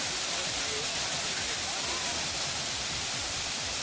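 Waterfall pouring down onto bathers standing beneath it: a steady, dense rush of falling and splashing water.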